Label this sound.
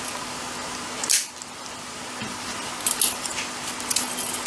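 padlock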